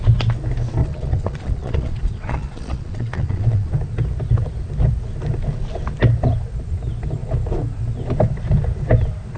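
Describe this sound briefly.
Wind buffeting the microphone as an uneven low rumble, with scattered sharp clicks and knocks.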